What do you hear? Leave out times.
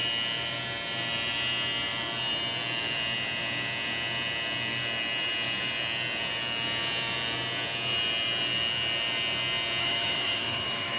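Brush-trimming rig on a lathe running steadily: an electric motor-driven cutting head trimming the nylon bristles of a long brush roller, with a steady high whine.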